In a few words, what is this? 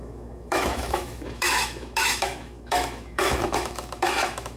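chopsticks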